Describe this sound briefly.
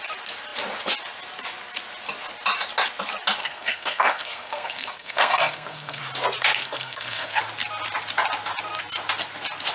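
Utility knife cutting through a deer's nose cartilage close to the bone: faint, irregular clicks and scrapes of the blade on cartilage and bone.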